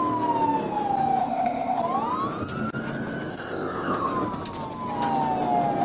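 Police car siren on wail, each cycle rising quickly and then sliding slowly down, about every four seconds, with a second wail slightly out of step alongside it. Engine and road noise run underneath.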